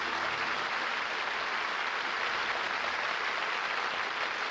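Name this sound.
applause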